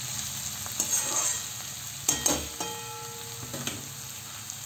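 Onion, capsicum and spring onion sizzling in hot oil on high heat while being stir-fried, a steady hiss with a spatula scraping and knocking against the pan a few times; one knock near the middle leaves a short metallic ring.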